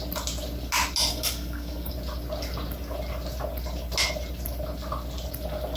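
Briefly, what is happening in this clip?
A few short, soft taps and plops as a wooden spoon scrapes thick sour cream out of its container into a pot.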